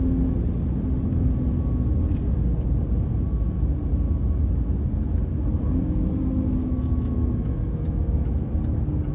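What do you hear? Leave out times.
Jaguar XE S's supercharged V6 running at speed, heard from inside the cabin under a steady low rumble of tyre and road noise.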